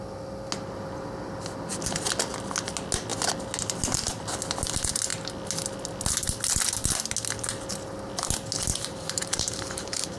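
Small clear plastic candy wrapper being torn open and crinkled by hand: a long run of sharp, irregular crackles and rips, thickest a little past the middle, stopping shortly before the end.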